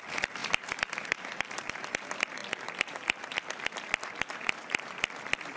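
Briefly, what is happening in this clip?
Audience applauding.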